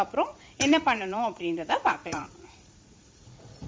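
A woman's voice speaking for the first couple of seconds, then a quieter pause ended by a single short knock.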